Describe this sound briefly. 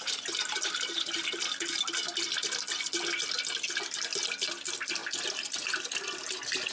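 95% spirit glugging out of an upturned glass bottle into a glass jar of grape juice.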